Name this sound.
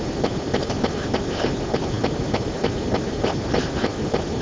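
ticking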